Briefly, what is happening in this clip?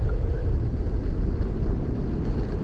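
Wind buffeting the microphone in a steady low rumble.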